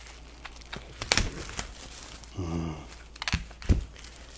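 Plastic crinkling in quick, scattered crackles as a plastic bag and the plastic film over a tray of raw chicken drumsticks are handled and pulled open, with a short hum from a man's voice about halfway through.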